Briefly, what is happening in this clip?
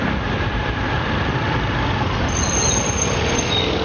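Honda motorcycle engine running steadily while riding through town traffic, with road and wind noise making a continuous heavy rumble.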